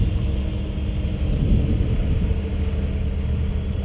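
Steady low rumble of wind buffeting the microphone, with the faint hum of a hovering quadcopter's electric motors under it.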